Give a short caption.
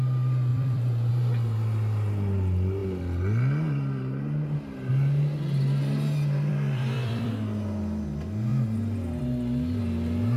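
Off-road car's engine revving and easing off again and again.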